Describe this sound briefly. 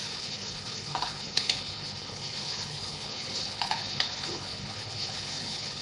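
Metal spoon clinking against the steel batter bowl and the rim of the kadhai as pakora batter is scooped and dropped into hot oil.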